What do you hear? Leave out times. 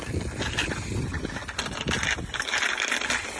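Wind buffeting the microphone of a camera moving with a bicycle, a low rumble with tyre noise on the paved road.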